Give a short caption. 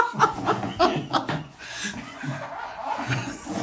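People laughing and chuckling in short, irregular bursts, over knocks and scrapes from a tree branch being jammed down into a plugged portable toilet.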